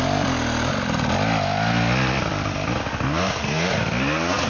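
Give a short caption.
Off-road vehicle engine running steadily at low revs.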